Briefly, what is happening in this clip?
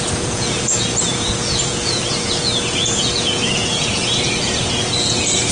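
Many small birds chirping, with a steady low hum under them and a few short knocks and rustles.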